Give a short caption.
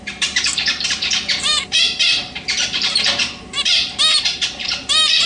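Zebra finch singing.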